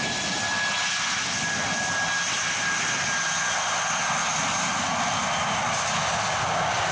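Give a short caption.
Airbus A319-132's two IAE V2500 jet engines at takeoff power as the airliner rolls past on its takeoff run and climbs away.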